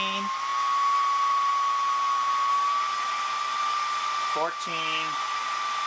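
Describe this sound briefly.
Blower-style hair-dryer fan, a small DC motor spinning its impeller, running with a steady whine that rises slowly in pitch as the supply voltage is turned up to its maximum.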